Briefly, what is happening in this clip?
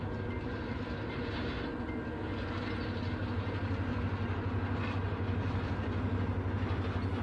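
Diesel locomotives hauling a long iron ore freight train, a steady low engine drone that grows slowly louder.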